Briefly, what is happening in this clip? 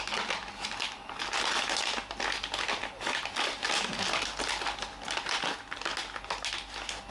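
Crinkling and rustling of a pizza slice's packaging bag, a dense run of irregular crackles, as the microwaved slice is worked out of the bag it keeps sticking to.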